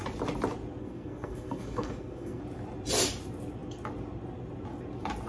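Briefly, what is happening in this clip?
Chef's knife slicing raw chicken breast on a plastic cutting board: soft, wet squishing cuts.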